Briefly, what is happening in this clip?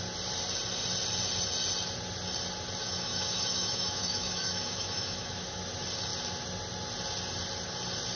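Narrow bench belt sander running steadily, with the abrasive rasp of a steel golf shaft tip pressed against the belt in several passes.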